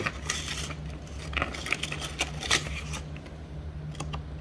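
Foil-lined snack bag crinkling and rustling as a hand rummages among salted-egg crisps, with many small crackles that thin out after about three seconds. A steady low hum runs underneath.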